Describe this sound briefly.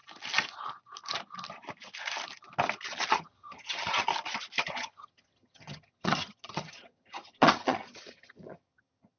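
Cardboard hobby box of Topps Prime football cards being torn open and its card packs pulled out.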